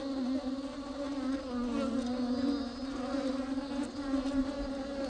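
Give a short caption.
Bees buzzing inside a hollow tree trunk: a steady, low, many-winged hum whose pitch wavers slightly.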